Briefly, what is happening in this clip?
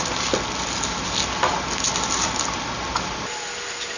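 Plastic crinkling and rustling with scattered small clicks as the HMI panel and its cables are handled on a sheet of bubble wrap.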